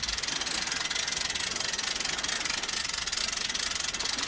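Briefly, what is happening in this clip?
Hand-cranked boat trailer winch being wound, its ratchet clicking fast and steadily as the strap draws the aluminium boat up onto the trailer.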